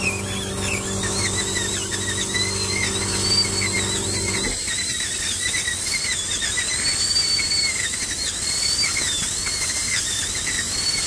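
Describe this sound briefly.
High-speed dental air-turbine handpiece drilling decay out of a molar, run without its water spray.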